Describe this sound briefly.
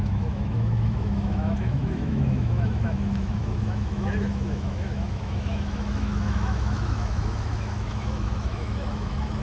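Car engine idling with a steady low hum among surrounding voices.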